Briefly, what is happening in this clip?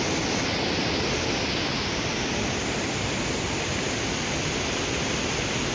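Steady, unchanging rushing of the Giessbach Falls' falling water.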